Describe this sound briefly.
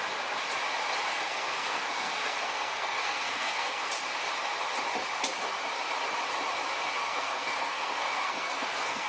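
Passenger train coaches running at speed, heard from the open gangway between two cars: a continuous rumble of wheels on rails with irregular clatter and knocks over the track.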